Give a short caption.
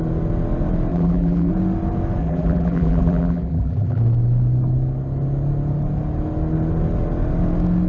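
Ford Fiesta ST's turbocharged 1.6 EcoBoost four-cylinder pulling hard at full throttle in third gear, its note climbing steadily with the revs, with the symposer delete kit fitted.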